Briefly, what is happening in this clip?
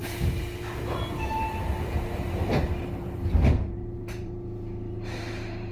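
Sliding doors of a Tobu 9000-series subway car closing: a rush of noise and several heavy thumps.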